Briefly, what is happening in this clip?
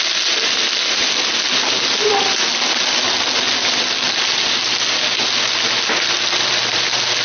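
Cornstarch-coated beef pieces sizzling steadily in a little oil in a non-stick pan on high heat, left undisturbed to sear and brown. The frying hiss holds even, with a few faint pops.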